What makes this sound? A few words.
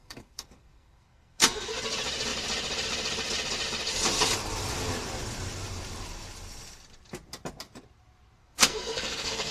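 car engine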